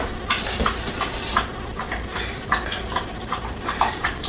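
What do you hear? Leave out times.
Irregular light knocks and clinks as raw chicken breasts are handled and moved about on a metal baking tray, with kitchenware knocking now and then.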